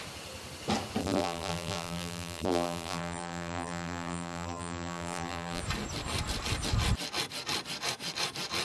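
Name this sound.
hand saw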